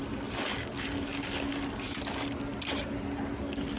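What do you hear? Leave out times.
Short clicks and light rustling as a fishing rod and its line are handled, a few times over the span, over a steady low hum.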